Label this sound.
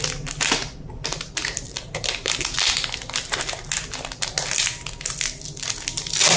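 candy wrapper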